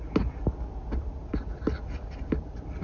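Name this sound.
stag beetle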